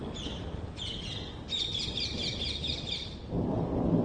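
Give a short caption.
Thunder rumbling.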